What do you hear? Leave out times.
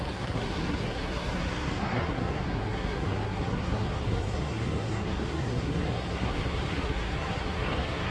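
Go-kart engine running hard at speed, its pitch rising and falling as the kart brakes for corners and accelerates out, over a steady rush of noise.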